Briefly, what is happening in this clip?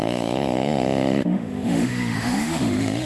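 Racing quad bikes (sport ATVs) on a dirt track, their engines revving hard and easing off again and again as they accelerate, shift and brake.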